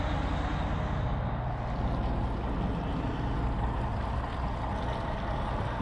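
Detroit Diesel Series 60 inline-six marine diesel running steadily with its newly fitted raw water pump. Cooling water splashes from the hull-side outlet into the sea, the sign that the pump is moving raw water again.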